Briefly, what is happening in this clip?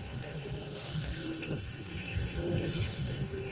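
Crickets chirping in a steady, high-pitched trill that does not break, with a faint low background rumble underneath.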